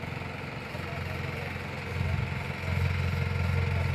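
Engine of a beach-cleaning machine running steadily, growing louder about two to three seconds in.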